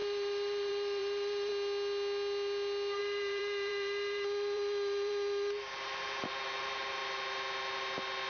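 Steady cockpit noise inside a Dassault Mirage III jet in flight: a loud, unchanging hum-like tone with many higher overtones over a background rush. About six seconds in, the tone steps to a new pitch, the level dips slightly, and a brighter hiss of air noise rises.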